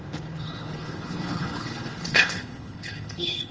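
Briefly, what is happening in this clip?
Steel spoon clinking against stainless steel bowls while ladling ghugni curry.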